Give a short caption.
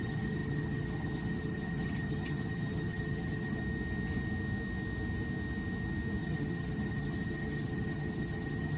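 Furnace running steadily through its heat cycle, a constant low roar with a steady high whine above it, heard muffled through a closed louvered closet door.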